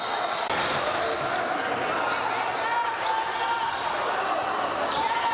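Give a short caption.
Sound of a basketball game in a large gym: overlapping voices of players and spectators calling out, the ball bouncing on the hardwood, and several short high sneaker squeaks on the court.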